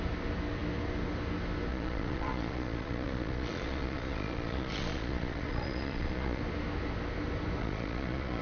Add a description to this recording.
In the MRT exit, A group of people living in the vicinity of the old woman sitting in the exit chat, Sony PCM D50 + Soundman OKM II